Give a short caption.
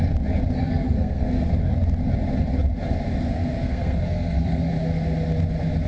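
Cabin noise inside a Boeing 737-800 rolling along the ground: the steady drone of its CFM56 jet engines mixed with rumble from the wheels and airframe, heard through the fuselage.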